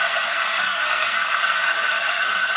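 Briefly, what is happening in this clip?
DF64V flat-burr coffee grinder with SSP blind burrs and a slow feed disc grinding a dose of espresso beans: a steady motor whine with the rattle of beans feeding through the burrs.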